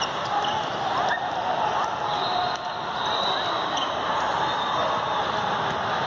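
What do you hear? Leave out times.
Game sound in a large indoor hall: basketballs bouncing on a modular plastic court floor amid a steady hubbub of many voices from players and spectators.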